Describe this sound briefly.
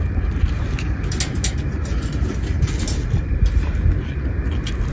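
Wire cage trap rattling with a few scattered light metallic clicks as a rabbit is handled inside it, over a steady low rumble.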